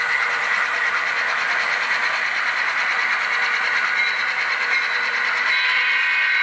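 HO scale model freight train running past, with a steady diesel locomotive sound and rolling-train noise.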